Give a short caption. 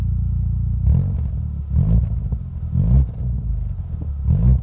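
Audi TT 225 Quattro's 1.8-litre turbocharged four-cylinder heard through a non-resonated XS Performance cat-back exhaust.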